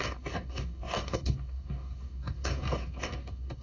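A tarot deck being shuffled and handled by hand: a run of soft, irregular card clicks and slaps, with one sharper snap a little after a second in.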